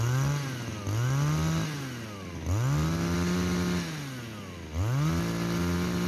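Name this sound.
brush cutter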